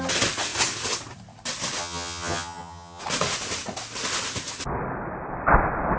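Plastic bubble wrap crinkling and crackling with rapid small pops as a Pomeranian walks and scampers over it. About five seconds in the crackle turns duller, with one sharp, louder pop or thump.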